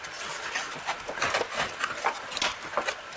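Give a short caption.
Irregular clicks, taps and knocks of metal dash parts being handled as the 1948 Chevrolet's instrument panel is worked loose and pulled forward.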